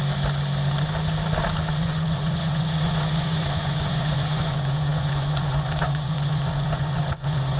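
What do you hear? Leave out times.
Sea-Doo personal watercraft engine running at a steady cruising pitch.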